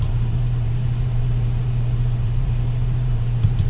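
Computer mouse button clicking: two quick clicks just after the start and two more near the end, over a steady low electrical hum.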